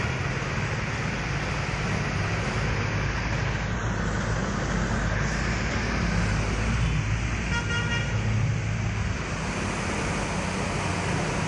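Heavy rain and floodwater hiss steadily as motor vehicles drive through the flooded street, splashing through the water over a low rumble of engines. A brief horn toot sounds about seven and a half seconds in.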